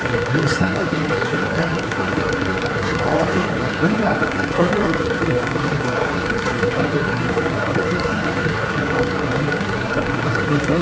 sewer works site early in the morning, water pump, a man comes around looking for his dog and bums a cigarette
the city, the country & me: february 6, 2014